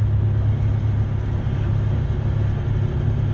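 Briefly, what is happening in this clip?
Remos GX light aircraft's Rotax 912 four-cylinder engine and propeller running at low power while taxiing, a steady drone heard inside the cabin.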